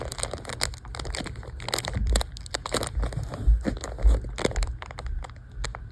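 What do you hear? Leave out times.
Clear plastic bag crinkling in the fingers as it is handled, an irregular run of crackles.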